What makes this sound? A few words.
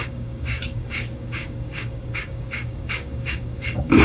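safety razor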